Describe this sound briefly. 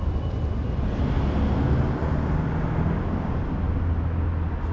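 Train running.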